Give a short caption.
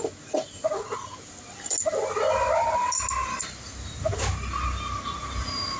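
Chickens foraging: a run of sharp clicks and taps from pecking among coconut husks.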